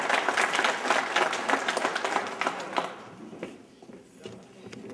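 Audience applauding, a dense patter of clapping that thins out and fades about three seconds in, leaving a few scattered claps.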